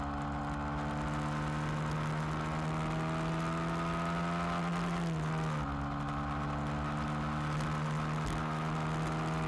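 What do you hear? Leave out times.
Motorcycle engine pulling through the gears at road speed.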